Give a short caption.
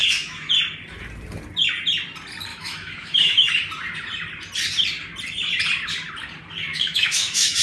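Several pet budgerigars chattering and chirping without a break, a dense run of quick high calls.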